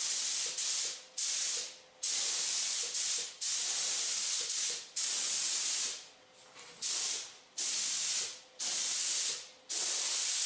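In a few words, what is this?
spray gun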